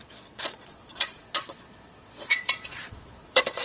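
Light metallic clinks and taps of steel hanger-strap cross pieces being fitted onto the rim of a tin can stove, one clink briefly ringing a little past halfway. A quick cluster of clinks near the end as a metal pot is set on top.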